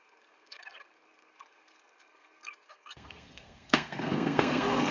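A box cutter slicing through the packing tape on a cardboard box. It starts with a sharp click near the end, then a steady scraping rasp for about a second. Before it there are a few faint, high, falling chirps.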